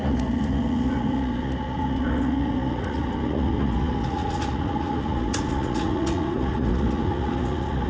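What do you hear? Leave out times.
Onboard running sound of a JR East 701-series electric train accelerating: the traction motors' inverter whine climbs slowly in pitch over the rumble of the wheels on the rails, with a few sharp clicks.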